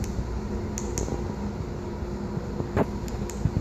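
Steady room hum with a few faint clicks of the buttons on a FLIR TG165 handheld thermal imager being pressed to open its mode menu.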